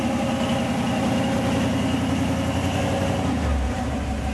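Lifted 4x4 rock crawler's engine running under load as the truck climbs a rock ledge, a steady low pulsing note; about three and a half seconds in the note drops lower.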